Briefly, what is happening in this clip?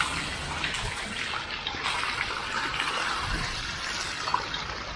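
Water running down a wall fountain and splashing into a pool below, a steady trickle and splash.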